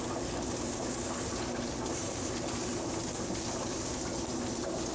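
Marinated quail sizzling on a hot grill, a steady hiss, over a low steady hum.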